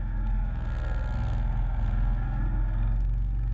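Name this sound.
ATV engine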